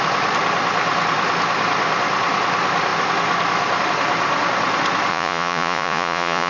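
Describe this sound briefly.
Fire engine running steadily, with an unchanging high whine over the engine noise.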